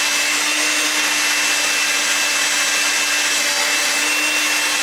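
Cordless drill running at a steady speed, spinning a plastic toilet brush whose bristles scrub WD-40-soaked carbon deposits off a moped engine's piston. A constant motor hum over the rubbing hiss of the bristles, stopping near the end.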